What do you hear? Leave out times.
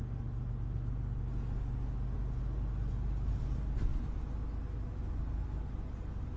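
Cabin noise inside a moving Solaris Urbino 18 IV articulated city bus: its Euro 6 diesel engine runs with a steady low drone and a faint steady whine, with a few short knocks and rattles.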